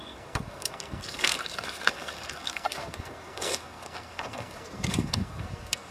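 Water being scooped and poured into a plastic bowl: small splashes and trickles with scattered light knocks and clicks.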